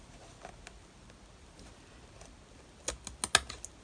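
Small scissors snipping, trimming a glued fabric edge on a book cover: a quick run of six or seven small, sharp snips near the end, after a nearly quiet start.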